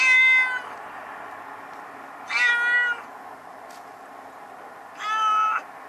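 A kitten trapped at the bottom of a concrete well meowing up the shaft: three calls, each under a second, about two and a half seconds apart, the first the loudest.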